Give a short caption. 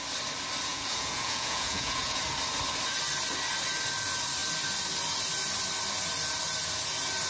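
Large sawmill band saw ripping lengthwise through a mahogany log.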